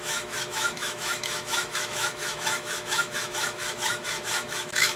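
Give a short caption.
Hand hacksaw cutting through the parting groove of a metal valve blank spinning in a lathe chuck.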